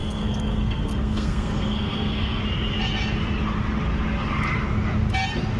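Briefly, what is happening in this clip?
Steady rumble of road traffic and engines, with several brief high-pitched toots and a few light clicks over it.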